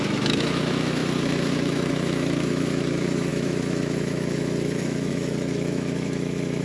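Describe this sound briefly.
Yardmax rear-tine tiller's gas engine running steadily under load as its tines and a hiller-furrower attachment dig a trench. The sound slowly fades as the tiller moves away.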